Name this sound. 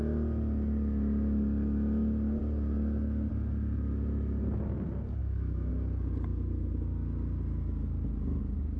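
ATV engine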